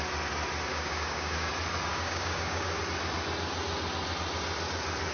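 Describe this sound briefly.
Massey Ferguson tractor diesel engines working hard, one tractor towing another that pulls a heavily loaded sugarcane trolley.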